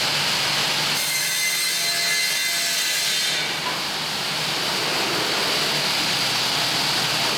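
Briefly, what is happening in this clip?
Elcon vertical panel saw cutting an OSB board, its blade running with the dust extraction, making a loud, steady sawing noise.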